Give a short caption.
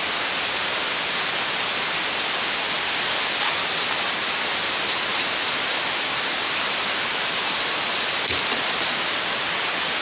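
Steady, even hiss on an outdoor nest-camera microphone, broken by a few brief sharp clicks and snaps scattered through.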